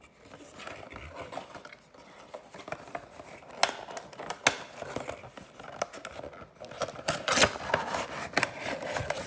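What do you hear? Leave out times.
Packaging being opened by hand: irregular crinkling, scraping and rustling of plastic and cardboard.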